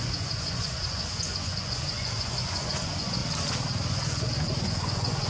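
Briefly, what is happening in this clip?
Steady, high-pitched insect drone, typical of cicadas, over a low rumble.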